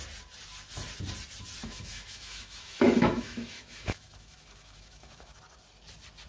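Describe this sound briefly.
Objects being handled close to the microphone: scratchy rubbing and rustling with light clicks, and a few soft knocks.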